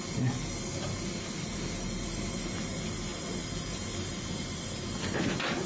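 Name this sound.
gas torch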